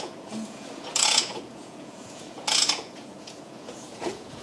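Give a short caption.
Handling noise of a borescope probe cable being worked in an engine's spark plug hole: about six short, irregular scraping rustles, with one sharper click late on.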